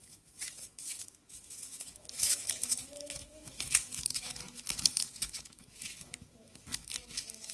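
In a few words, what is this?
aluminium foil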